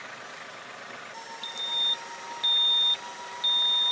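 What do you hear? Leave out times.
Tractor engine running steadily.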